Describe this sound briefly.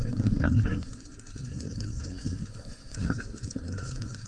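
Seawater sloshing and bubbling around a camera in the sea: a dense low rumble broken by frequent small knocks and splashes.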